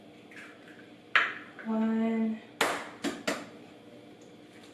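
Knocks and clicks of eggshell and a wooden spoon against a ceramic mixing bowl while an egg goes into flour: a sharp knock, a short hum, then a brief scrape and two clicks.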